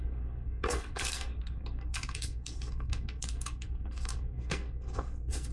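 Irregular run of small clicks and scrapes as a plastic cap is pried out of a new Nitecore MT21C flashlight by hand, with a steady low hum underneath.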